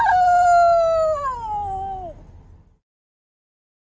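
Dog howling: one long howl that slides steadily down in pitch and fades out about two and a half seconds in.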